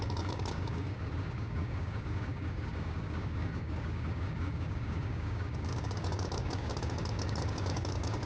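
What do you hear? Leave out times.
Drag race car engine running rough and loud with bursts of crackle.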